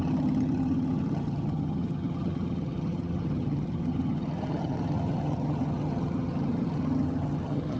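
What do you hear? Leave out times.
Harley-Davidson V-twin motorcycle engine running under way, its note rising and falling with the throttle.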